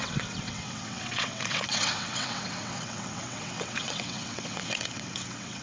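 Whine of the F-15's 64 mm five-blade electric ducted fan, driven by a 4500kv outrunner motor, fading and falling in pitch as the jet flies away after a touch-and-go. It leaves a steady low hum, with a few faint clicks and one sharp click about five seconds in.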